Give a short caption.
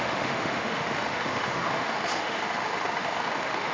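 Volvo B10M articulated bus's six-cylinder diesel running at low revs while reversing, with a reverse alarm beeping steadily and a few short sharp air-brake hisses. The engine grows gradually fainter as the bus backs away.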